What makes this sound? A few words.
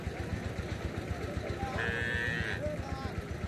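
engine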